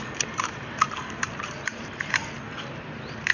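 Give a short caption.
A crisp puri shell crackling as it is cracked open and stuffed with filling by spoon: about a dozen sharp, irregular clicks and crunches, a few with a short clink of the spoon against the glass bowl.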